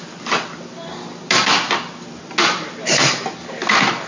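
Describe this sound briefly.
Toy plastic cups and a sippy cup being picked up and set down on a small tray and a wooden table.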